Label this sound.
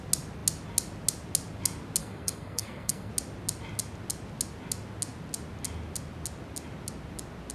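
Newton's cradle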